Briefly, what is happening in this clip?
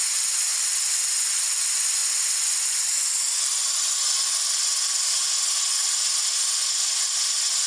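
Compressed air hissing from a nozzle through a venturi onto a small fan blade, spinning a small DC motor that whirs steadily.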